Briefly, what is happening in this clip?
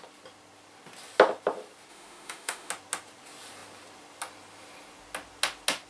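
Hammer tapping in the nail of a cable clip to fix a power cable to a wall.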